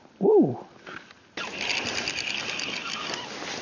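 A short, loud vocal sound that rises and falls in pitch about half a second in. After an abrupt cut about one and a half seconds in, a spinning fishing reel is cranked to retrieve line: a fast, even run of clicks over a steady gear whine.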